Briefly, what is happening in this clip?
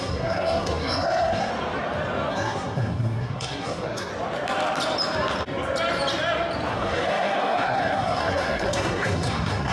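A live basketball game in a large gym: a basketball bouncing on the hardwood court under a steady hubbub of crowd voices.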